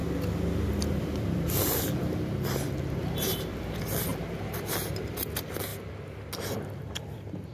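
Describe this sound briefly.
A person chewing a mouthful of rice noodles and beef close to the microphone, with many short wet mouth clicks over a steady low hum.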